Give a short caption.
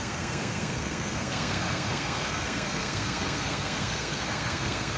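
Steady, even hissing noise with no distinct events.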